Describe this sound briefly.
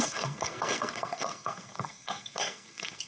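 Beer being poured from a glass bottle into a glass.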